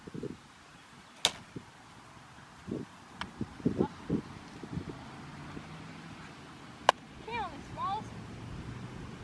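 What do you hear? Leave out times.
A baseball smacking into a pitchback rebounder net and into leather gloves as two players throw and field the rebounds.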